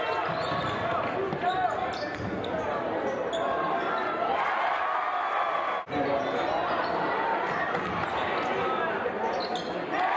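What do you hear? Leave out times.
Basketball game sound in a gymnasium: crowd voices and a ball bouncing on the hardwood.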